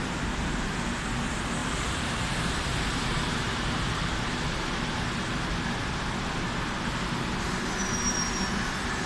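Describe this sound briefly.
Madrid Metro train alongside the platform, a steady rumble and hiss of its running gear and equipment, with no distinct clanks or squeals.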